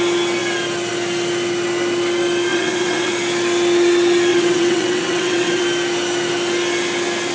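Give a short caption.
Rotary carpet extraction machine running under hose vacuum suction. It gives a steady hum with a higher whine above it that wavers slowly in pitch as the machine is worked over the carpet.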